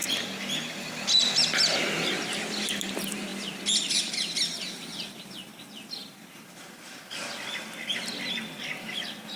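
Small birds chirping faintly: scattered short, high chirps that come in clusters.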